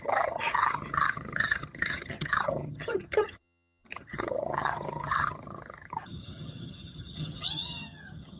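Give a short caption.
Cats meowing and yowling in a run of short clips: long calls that rise and fall in pitch, broken by sudden cuts.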